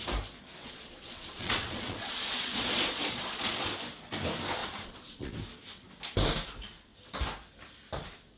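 Handling noises: a stretch of rustling, scattered small knocks, and one loud sharp knock about six seconds in.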